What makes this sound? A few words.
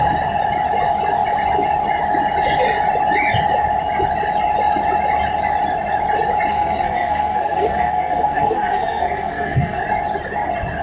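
room noise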